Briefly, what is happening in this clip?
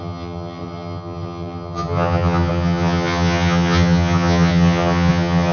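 Twin-tub portable washing machine's wash motor humming steadily with water churning in the tub.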